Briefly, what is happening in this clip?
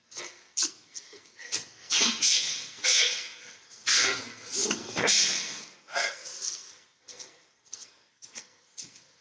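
A karateka's short, sharp, hissing exhalations and grunts in quick clusters, breathing out with each strike while shadowing combinations.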